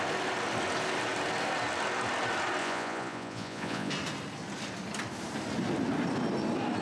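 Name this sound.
roller coaster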